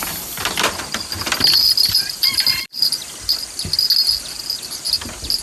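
Insects chirring with a steady high-pitched, pulsing trill from about a second in. A few sharp knocks sound in the first half.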